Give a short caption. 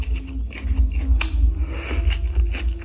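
Close-up mouth sounds of someone eating crunchy shredded green papaya salad: a dense run of wet crisp crunches and mouth clicks from chewing, over a steady low rumble.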